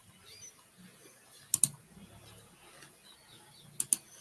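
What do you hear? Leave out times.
Computer keys clicking now and then.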